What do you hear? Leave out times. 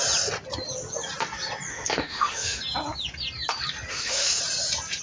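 Chickens clucking, with several sharp clinks of a metal spoon on dishes and the scrape of a spoon scooping rice out of a pan.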